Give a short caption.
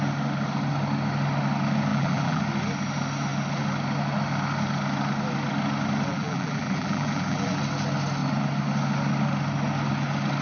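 Medical helicopter running on the ground before lift-off: its turbine engines and main rotor make a steady, unchanging drone.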